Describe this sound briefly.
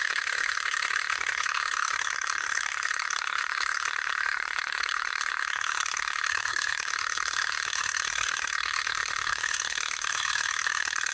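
Tin pop-pop steam toy boat running on its candle-heated boiler.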